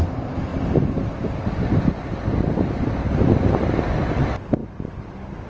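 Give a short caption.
Bombardier Cityrunner low-floor trams running on street track: a low rolling rumble of wheels and running gear that swells as a tram passes close by.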